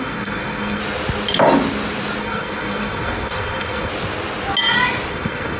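Two short, sharp clinks of tableware, a bowl, plate or spoon knocked on the table, about one and a half seconds in and again, louder, about four and a half seconds in, over a quiet room background.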